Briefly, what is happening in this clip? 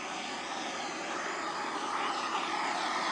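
Chainsaw running as it carves into wood, its engine pitch rising and falling through the cuts.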